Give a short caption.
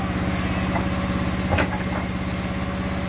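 Sawmill vertical band saw running with a steady machine drone while mahogany timber is fed through the blade.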